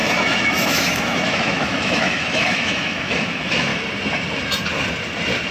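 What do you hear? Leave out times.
Pakistan Railways passenger train rolling past, a steady rumble with irregular knocks of the wheels over rail joints, slowly fading as the train pulls away from the station.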